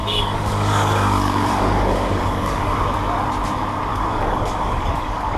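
Road traffic passing the microphone on a highway: an oncoming large vehicle's engine swells and passes close about half a second in. Cars follow, over a steady rush of wind and road noise.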